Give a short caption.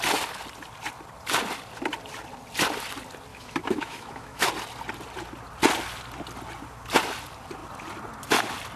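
A plastic bucket bailing water out of a shallow muddy ditch.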